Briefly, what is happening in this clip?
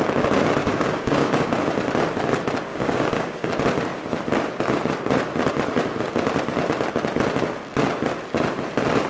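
Daytime fireworks display.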